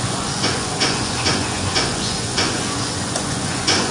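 Light, sharp ticks, about two a second at slightly uneven spacing, over a steady background hiss.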